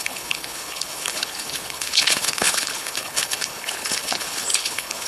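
Blue jays and grackles hopping and pecking in dry leaf litter and wood chips: scattered light rustles and clicks, with a louder burst of rustling about two seconds in.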